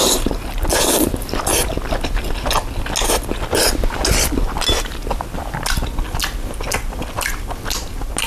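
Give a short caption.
Close-miked eating of noodles in broth: steady small chewing and lip clicks.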